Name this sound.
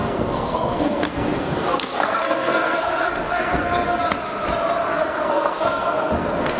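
kickboxing match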